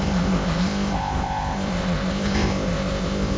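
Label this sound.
mains hum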